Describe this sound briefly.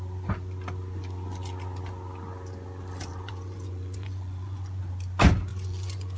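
2006 Nissan 350Z's 3.5-litre V6 idling steadily through its stock exhaust.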